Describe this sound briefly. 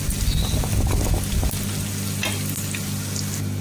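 Bourek pastry rolls frying in hot oil in a pan, a steady sizzle with a few sharp clicks of a fork against the pan as they are turned.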